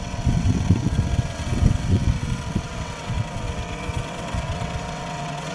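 Small 12-volt DC electric motor, powered from a solar panel, running with a brake load on it. It gives a steady whine that wavers slightly in pitch, over an irregular low rumble.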